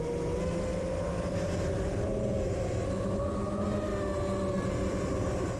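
5-inch FPV quadcopter's brushless motors (PyroDrone Hyperlite 2207.5 2522KV) and propellers whining in flight, the pitch wavering up and down with the throttle, over a low wind rumble on the onboard camera's microphone. The sound fades out near the end.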